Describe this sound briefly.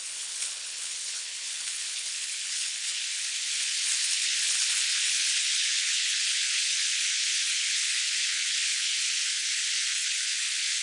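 Designed sound of a snake's body sliding over sand and gravel: a grainy, crackling hiss.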